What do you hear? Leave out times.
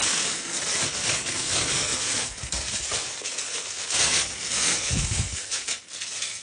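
Clear plastic roasting bag crinkling in irregular rustles as gloved hands open it and fill it with chunks of potato and meat.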